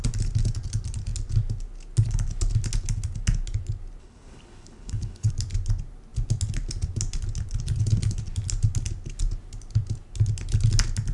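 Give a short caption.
Typing on a computer keyboard.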